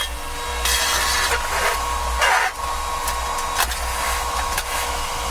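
Power wheelchair's electric drive motors running as the chair turns on a concrete floor: a steady low hum with a constant whine over it, and a few brief scuffs.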